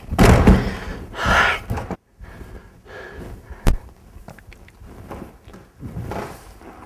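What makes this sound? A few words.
breathing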